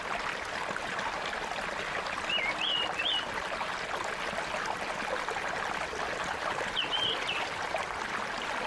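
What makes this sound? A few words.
stream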